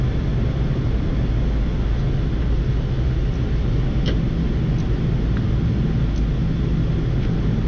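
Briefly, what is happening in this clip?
Steady cockpit noise of a Boeing 787-8 on final approach with the landing gear down and flaps extended: an even low rumble and rush of airflow and engines, with a few faint clicks.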